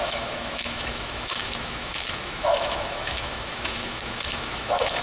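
Footsteps in flip-flop sandals on pavement: sharp, irregular slaps and clicks at about two a second. Three short, falling calls come at intervals of two to three seconds.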